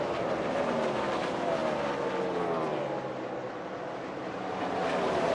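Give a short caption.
NASCAR Sprint Cup stock cars' V8 engines running at race speed. Cars go by again and again, each pass with a falling pitch, over a steady engine noise.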